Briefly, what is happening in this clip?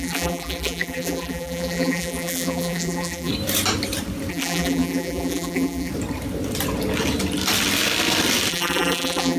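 Oil and water from a traditional wooden screw olive press dripping and trickling into a stone basin, with scattered sharp drips.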